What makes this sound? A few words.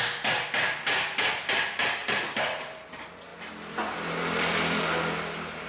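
hammer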